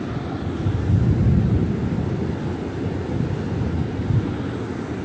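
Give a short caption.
White water rushing steadily over a low river dam spillway.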